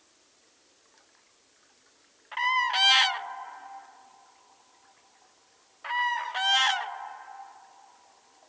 Vyzuonos, Lithuania, the cranes
the cranes in the area of river Sventoji. recorded with diy parabolic mic
Utenos rajono savivaldybė, Utenos apskritis, Lietuva, 26 March